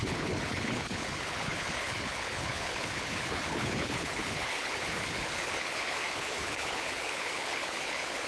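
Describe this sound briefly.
A steady, even hiss of outdoor background noise, with a few faint sharp clicks and some soft low thumps.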